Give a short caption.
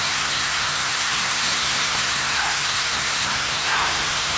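Steady, even outdoor hiss with a few faint, scattered ticks.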